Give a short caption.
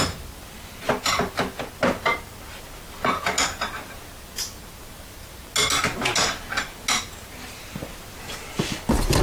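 Steel breaker bars clinking and clanking against each other and the tool cart as they are picked up and put away, in several short bursts of knocks.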